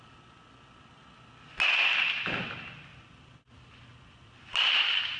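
A baseball bat striking a baseball twice, about three seconds apart: each hit is a sharp crack that rings on briefly in the room, and each is followed about a second later by a softer thud.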